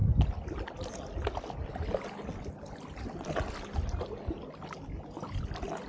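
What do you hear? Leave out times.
Double-bladed kayak paddle stroking through the water beside an inflatable canoe-kayak: irregular splashes and drips from the blades.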